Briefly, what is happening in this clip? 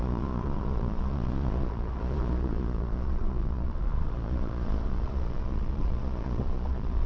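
Car cruising at road speed, heard from inside the cabin: a steady mix of engine, tyre and wind noise.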